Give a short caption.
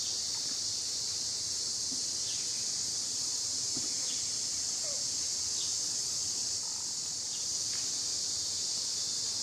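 Steady high-pitched insect chorus, with a few faint short calls scattered over it.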